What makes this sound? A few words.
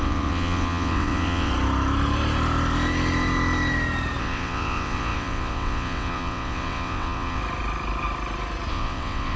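moped engine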